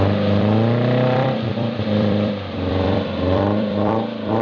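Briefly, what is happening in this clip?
Off-road 4x4's engine revving hard, its pitch rising and falling again and again as the tyres spin and churn through deep mud.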